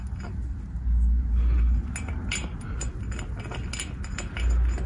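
Light, scattered metallic clicks and clinks of a bolt and washer being turned by hand into freshly tapped threads in a two-stroke engine cylinder, through the intake manifold flange. There is a low dull rumble of handling twice, about a second in and near the end.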